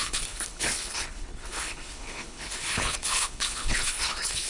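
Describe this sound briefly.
Paper rustling and swishing as a page of a large hardcover art book is turned and smoothed flat, in a few irregular strokes with light ticks of hand on paper.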